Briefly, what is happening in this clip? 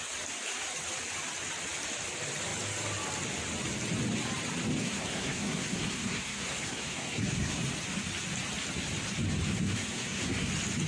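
Steady hiss of rain falling on a garden koi pond whose fountain is splashing.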